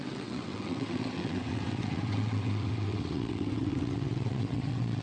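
Rally race car engines running at low, steady revs as the cars roll slowly past one after another, getting louder about halfway through as the second car comes by.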